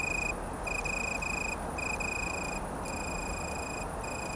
Rheinufer, Köln - Weinhähnchen (Oecanthus pellucens)
Italian tree cricket, Weinhähnchen, (Oecanthus pellucens) closeup in a bush
(Sony PCM D50)
4 August, 22:50